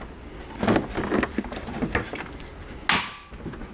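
Plastic knocks and wire rustling as a Morimoto XB LED headlight housing is pressed into a Toyota Tundra's front end, with a sharp snap about three seconds in as the housing seats.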